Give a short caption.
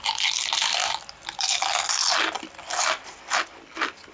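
Close-miked eating of a fried cream cheese rangoon.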